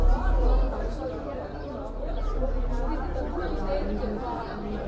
Muzikafe, Ptuj, Slovenia - cafe terrace on a tuesday morning
from a window in a ptuj hostel just over their busy cafe terrace on a hot weekday morning